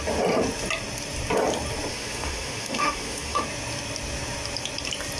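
Cumin seeds and bay leaves sizzling faintly in hot oil for a tadka, with a metal spoon stirring and scraping across a small aluminium pan. There are two louder scrapes, about half a second and nearly one and a half seconds in, then scattered light clicks.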